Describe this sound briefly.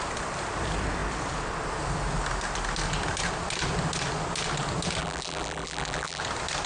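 Aerosol spray-paint can hissing steadily as paint goes on the wall.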